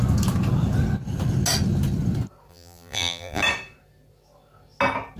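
Kitchenware clinks and knocks: one sharp knock a little under one and a half seconds in over a low steady hum, then a few short clinks of dishes and utensils in a quiet stretch before the hum returns.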